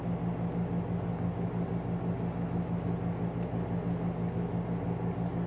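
Steady low mechanical hum of a running room appliance, unchanging throughout.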